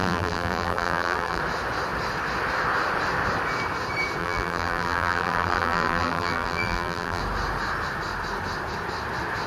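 Cicadas singing in chorus: a steady, dense buzz overlaid with a higher chirring that pulses about five times a second.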